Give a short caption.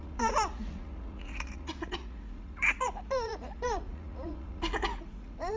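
Baby laughing: short bursts of high-pitched giggles with pauses between them.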